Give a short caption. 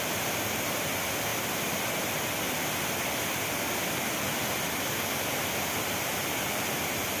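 Waterfall in full spate, brown floodwater rushing over boulders in a steady roar of water.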